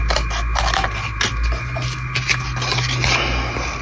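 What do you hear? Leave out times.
Hand scissors snipping through paper, a run of short, irregular cuts as the edges of paper cards are trimmed.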